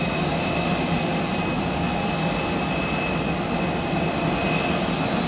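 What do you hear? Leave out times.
Steady whine and low drone of a jet airliner standing at the gate: a high whine held on one pitch over a constant rumble, unchanging throughout.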